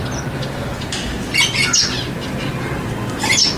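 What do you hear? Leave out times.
Male Alexandrine parakeet giving about five short, harsh squawks at irregular intervals, a sign of agitation, as the bird gets very angry. A steady low hum runs underneath.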